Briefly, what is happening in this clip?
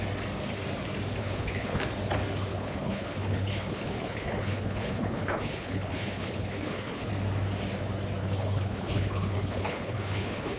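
Steady kitchen background noise with a low hum that comes and goes, and a few light knocks as a block of bluefin tuna and long knives are handled on a wooden cutting board.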